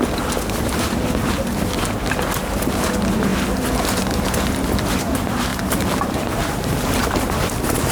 Soundscapes > Urban
Walking down an empty street semi-fast. Featuring rustling of a winter coat, slight wind, distant voices and chatter and clicks.